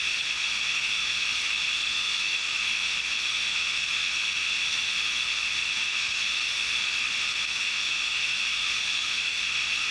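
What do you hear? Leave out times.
Steady in-flight noise of a light aircraft picked up by a camera mounted on its wing: wind rushing past the camera mixed with engine and propeller noise, an even loud rush with a steady high-pitched hum over it.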